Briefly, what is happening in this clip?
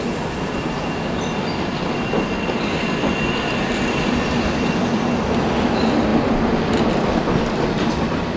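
LHB passenger coaches of an Indian express train rolling past close by: a steady rumble of wheels on rail with clatter from the wheels and faint squeals that come and go.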